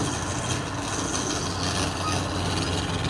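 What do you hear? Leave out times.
Wood lathe running with a low steady hum while a hand-held turning chisel cuts into the spinning wooden cylinder, giving a continuous scraping hiss.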